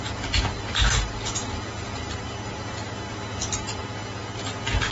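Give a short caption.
Scattered clicks of a computer keyboard and mouse against quiet room tone.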